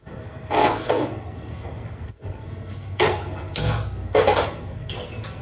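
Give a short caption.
Handling noises: a series of knocks and clatters, about six, spread irregularly over a low steady hum.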